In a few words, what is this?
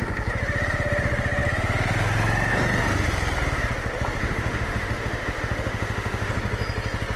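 motorcycle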